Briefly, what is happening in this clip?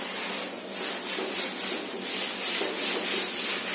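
Blackboard duster rubbing back and forth on a chalkboard, erasing chalk in quick repeated strokes.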